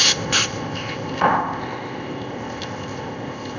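Aerosol cooking spray hissing into a glass baking dish in two short spritzes, then a single sharp knock about a second in.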